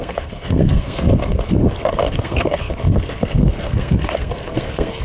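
Running footsteps on a dirt and leaf-litter trail, heavy irregular thuds about two or three a second, starting about half a second in.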